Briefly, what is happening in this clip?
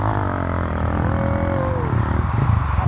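Small dirt bike's engine running under load, its revs rising and falling as it is ridden over rough ground.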